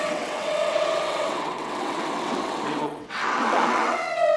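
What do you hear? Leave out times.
Loud, continuous speech in Edo: a raised voice talking without pause.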